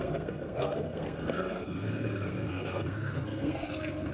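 Kawasaki W650's air-cooled parallel-twin engine running as the bike is ridden, its note dropping to a lower pitch about two seconds in.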